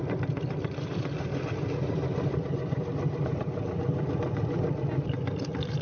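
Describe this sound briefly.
Electric meat grinder running steadily under load with a motor hum, a fine crackling running through it as crunchy cookies are crushed through the grinding plate.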